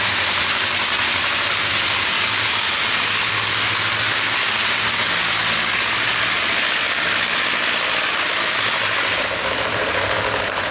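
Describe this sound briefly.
Old John Deere two-cylinder tractor engine running hard under load as it pulls a weight-transfer sled on a dirt track, over a steady loud hiss.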